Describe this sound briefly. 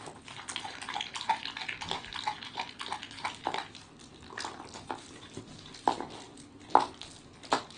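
A Welsh corgi chewing and tearing at raw meat with skin and bone: wet smacking and gnawing, broken by frequent sharp crunches at an uneven pace.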